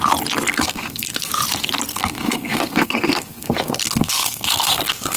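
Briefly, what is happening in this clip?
Close-miked chewing of crispy batter-fried chicken: a dense, irregular crackle and crunch of the fried coating, with wet chewing of the meat.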